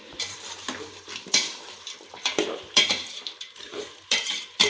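Metal spoon stirring chicken pieces frying in oil in a steel pot: repeated scrapes and clinks against the pot over a light sizzle.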